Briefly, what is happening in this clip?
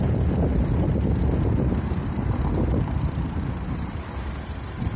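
Bicycle on the move.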